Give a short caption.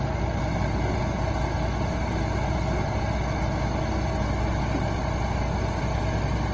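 Log truck's diesel engine idling steadily.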